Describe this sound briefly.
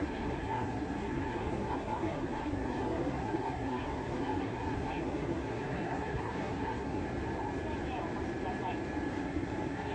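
Hankyu 7000 series electric train running at speed, heard from inside the car.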